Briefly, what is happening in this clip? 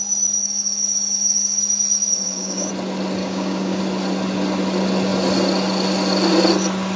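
Metal lathe running under cut, its motor giving a steady hum while the tool cuts the spinning steel workpiece.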